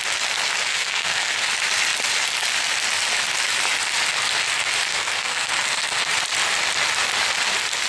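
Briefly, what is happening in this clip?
Chicken, vegetables and chopped tomatoes sizzling in a pan over a campfire: a steady hiss full of fine crackles.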